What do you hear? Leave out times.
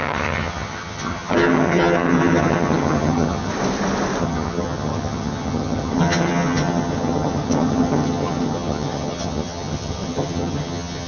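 Thunder from close lightning.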